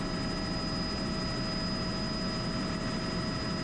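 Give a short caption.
Helicopter in flight: steady, loud rotor and engine noise that does not change, with a constant high whine over it.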